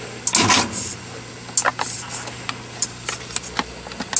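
Close handling noise: a loud rustle and knock about half a second in, then scattered light clicks and ticks over a faint steady hum.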